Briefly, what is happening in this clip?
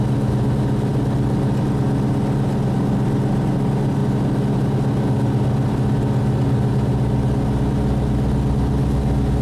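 Single-engine light aircraft's engine and propeller droning at a steady, unchanging pitch in cruise flight, heard from inside the cockpit.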